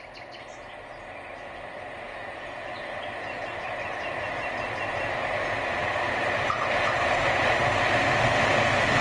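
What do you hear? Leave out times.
ÖBB Taurus class 1116 electric locomotive hauling a freight train of hopper wagons, approaching and passing.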